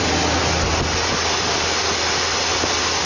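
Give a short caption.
1990 Chevrolet 350 V8 with throttle-body injection running steadily at held, slightly raised revs, burning the diesel mistakenly put in its tank out through the fuel system. The engine sounds good and even, with a steady low drone.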